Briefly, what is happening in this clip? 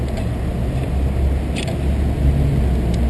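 Steady low outdoor rumble with a few faint, light clicks and taps from a wooden plaque and a marking pen being handled against a wooden bench.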